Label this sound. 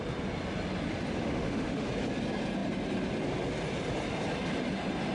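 diesel train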